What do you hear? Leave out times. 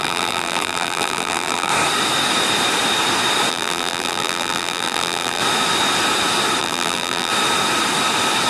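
F-35A Lightning II's Pratt & Whitney F135 turbofan running steadily at ground idle during hot pit refuelling: a constant rushing noise with several steady high whining tones on top.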